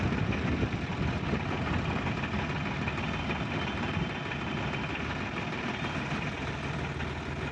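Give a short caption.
Sonalika DI-50 RX tractor's diesel engine running steadily as the tractor drives along, heard from the driver's seat.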